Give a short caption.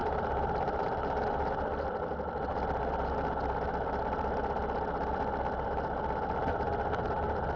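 Motorcycle engine running steadily under way, with a few brief dips in level, picked up by a camera mounted on the bike.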